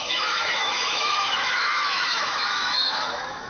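A large group of young children shouting and cheering together, many voices at once, dying down near the end.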